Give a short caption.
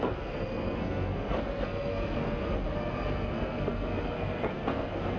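London Underground 1995 Stock train running, heard from inside the carriage: a loud, steady rumble with rattling and clatter from the wheels.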